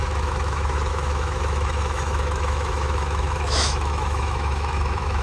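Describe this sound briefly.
Diesel tractor engines idling steadily.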